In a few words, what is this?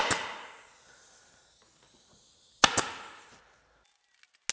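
stapler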